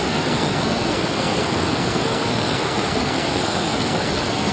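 River rapids rushing steadily, white water pouring over rocks close by.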